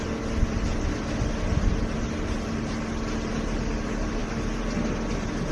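Automatic horizontal hydraulic cardboard baler running: a steady machine hum from its electric motor and hydraulic pump over a constant mechanical noise.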